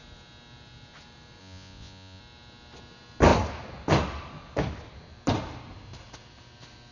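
An athlete's feet striking the runway in alternate-leg bounds from a standing start: four thuds about two-thirds of a second apart, starting about three seconds in, with the first the heaviest.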